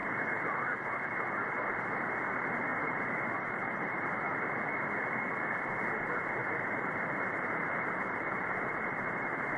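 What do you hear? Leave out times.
Steady static and hiss from an SDRplay RSPduo software-defined receiver tuned to 1.930 MHz on the 160-metre ham band, the noise limited to a narrow voice band.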